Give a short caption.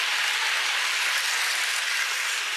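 Märklin model train running on the layout's track.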